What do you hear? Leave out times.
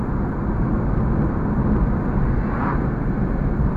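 Car driving at road speed, heard from inside the cabin: a steady low engine and tyre rumble.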